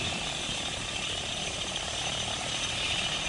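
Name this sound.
helicopter engine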